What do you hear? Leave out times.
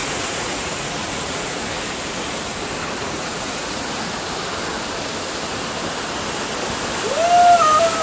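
Waterfall pouring steadily into a pool, a constant rushing of falling water.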